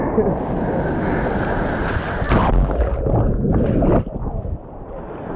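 Ocean surf and rushing water at the shoreline, with wind rumbling on the microphone.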